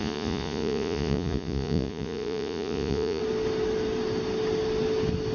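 Jet engines of an Airbus A320-family airliner running with a steady whine over a low rumble, slowly growing louder.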